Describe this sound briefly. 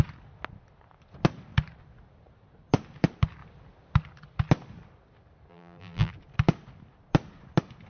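Professional aerial fireworks display.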